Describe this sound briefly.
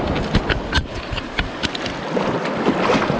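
Shallow rocky stream running steadily, with a run of sharp splashes from a hooked cutthroat trout thrashing at the surface as it is played to the net.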